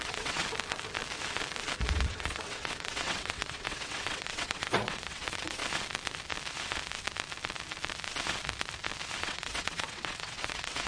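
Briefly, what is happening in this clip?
Steady hiss of room tone, with a few faint knocks and thumps scattered through.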